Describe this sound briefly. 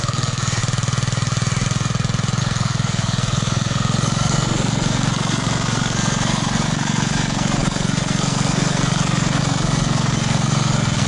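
Homemade garden tractor's engine, fitted with a homemade muffler, running steadily as the tractor pushes snow with its front plow blade.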